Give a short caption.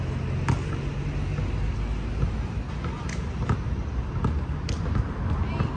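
Outdoor street ambience.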